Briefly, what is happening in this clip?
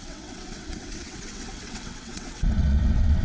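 Sur-Ron electric off-road bike riding slowly over rough forest ground: a steady rattle and knocking of the frame and suspension over bumps, with a faint electric-motor whine rising and falling.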